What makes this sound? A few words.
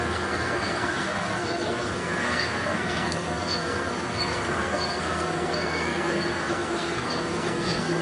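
animal chirp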